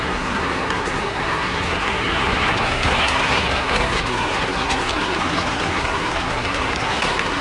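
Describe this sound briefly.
Steady rain falling on a rooftop: an even hiss full of many separate drop ticks.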